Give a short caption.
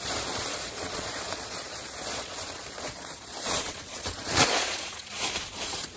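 A bag crinkling and rustling as it is handled, with a steady crackle and a few sharper crackles along the way.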